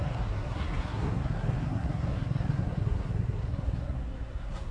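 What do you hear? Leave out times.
A motorbike running steadily at low road speed, heard from on board, with heavy wind rumble on the microphone.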